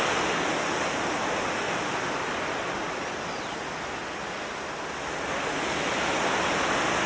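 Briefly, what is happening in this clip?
Ocean surf.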